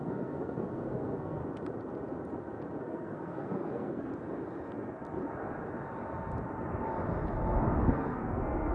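Boeing 787-9 Dreamliner's jet engines at takeoff thrust during its takeoff roll: a steady rush of jet noise with a faint whine. A deep rumble grows louder over the last couple of seconds.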